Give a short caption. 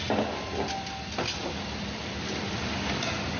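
Food sizzling and crackling on a tabletop grill pan heated by a portable gas stove, over a steady low hum.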